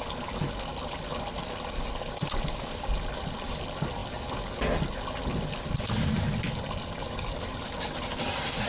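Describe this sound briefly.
Chicken karahi curry simmering in a pan with a steady bubbling hiss, while a spatula knocks against the pan now and then as it is stirred.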